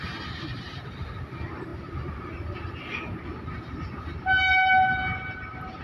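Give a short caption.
Goods train of BTPN tank wagons rolling past with a steady rumble and a faint steady whine.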